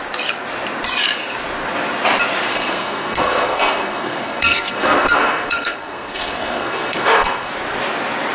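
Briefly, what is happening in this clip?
A metal utensil clinking and scraping against a stainless steel skillet as pasta is tossed and stirred in it.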